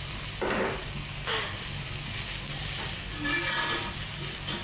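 Chicken piece searing in a hot wok, sizzling steadily with a couple of sharper crackles, as its blood juices cook off and the skin browns.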